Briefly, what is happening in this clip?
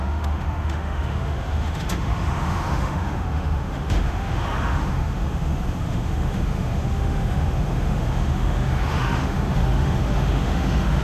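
A 1958 Chevrolet Biscayne's 283 V8 and its road noise, heard from inside the cabin while driving. A steady low rumble mixes with tyre and wind noise and grows gradually louder as the car gathers speed on the highway.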